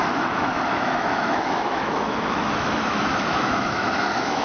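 Road traffic: cars and a van passing on the road, a steady hiss of tyre and engine noise that swells about three to four seconds in as a vehicle goes by.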